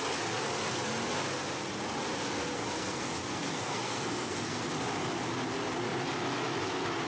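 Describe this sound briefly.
A pack of dirt-track modified race cars' V8 engines running hard around the track. Several engine notes overlap, rising and falling in pitch as the cars accelerate and pass.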